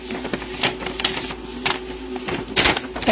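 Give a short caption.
Sheet of paper being handled and unfolded, rustling and crinkling in irregular crackles.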